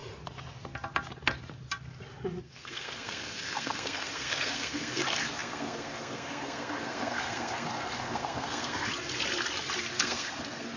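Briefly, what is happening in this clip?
A few clicks and knocks.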